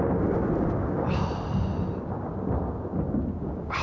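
A low, thunder-like rumble fading away, with a brief high ringing tone about a second in and a short sharp sound at the very end.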